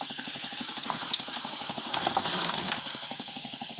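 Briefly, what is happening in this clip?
An engine idling steadily with a fast, even chug.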